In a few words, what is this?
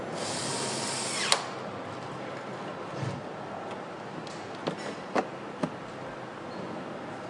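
power tool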